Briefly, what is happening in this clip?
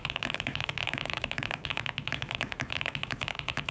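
Fast, continuous typing on a QK65 custom mechanical keyboard fitted with lubed Alpaca linear switches, a POM plate and GMK doubleshot keycaps: a dense, unbroken stream of key clacks.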